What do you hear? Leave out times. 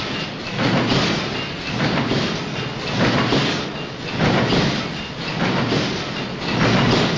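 Bolt-making machine running as heavy wire rod feeds into it.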